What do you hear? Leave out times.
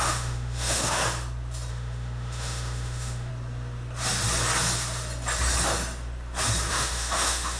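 A commercial pre-rinse spray hose at a stainless steel sink, let off in repeated short bursts of spraying water, with dishes and utensils clattering in between. A steady low hum runs underneath.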